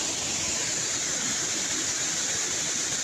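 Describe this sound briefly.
Steady rushing of a waterfall and its stream, an even hiss of falling water with no breaks.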